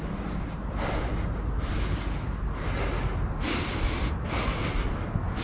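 Hard breathing of a person climbing steep steel stairs, about one breath a second, over a steady low rumble of wind on the microphone.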